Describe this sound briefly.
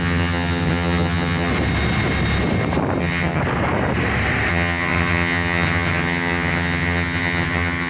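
A motor yacht's engines running steadily under way, a continuous low drone mixed with the rush of the churning wake.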